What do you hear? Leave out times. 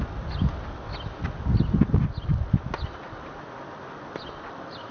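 Tennis rally on a hard court.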